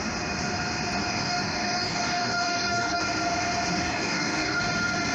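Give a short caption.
ICE high-speed trains moving slowly on the station tracks.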